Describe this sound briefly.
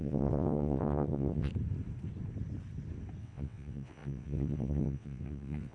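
Footsteps on a dirt path, with many short scuffs and clicks from walking with a handheld camera.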